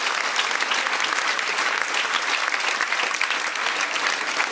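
A crowd of people clapping their hands in steady, sustained applause.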